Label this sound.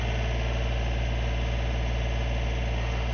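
tractor engine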